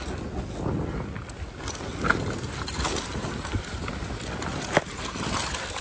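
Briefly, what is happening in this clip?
Mountain e-bike rolling fast over a rough dirt trail: a continuous rumble of tyres on the ground with frequent knocks and rattles as the bike jolts over bumps.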